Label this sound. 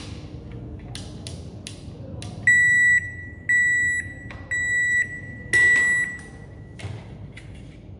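washing machine buzzer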